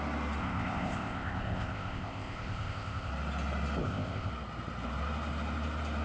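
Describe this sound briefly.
Caterpillar 950F wheel loader's diesel engine working hard through a truck-loading cycle.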